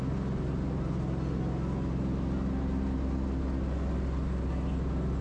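Steady drone of a vintage transport plane's piston engines in flight, heard from inside the cabin with rushing airflow.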